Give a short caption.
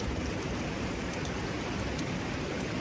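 Steady rushing of hot-spring water flowing and spilling over a small cascade into the pool.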